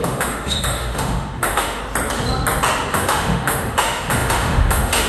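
Table-tennis rally: a serve followed by a quick back-and-forth of ping-pong ball hits, the ball clicking off the rackets and bouncing on the table more than a dozen times, every few tenths of a second.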